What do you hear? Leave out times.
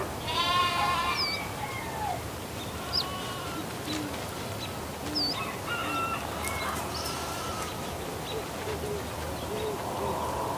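A mixed flock of sheep and goats bleating while grazing.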